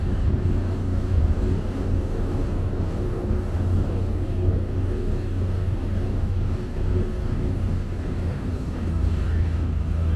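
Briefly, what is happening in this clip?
Small passenger ferry's motor running at a steady low drone, heard on board.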